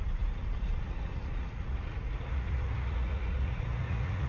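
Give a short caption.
Kenworth T800 dump truck's diesel engine running steadily as it pulls a loaded side-dump trailer through slow city traffic, the drone swelling now and then.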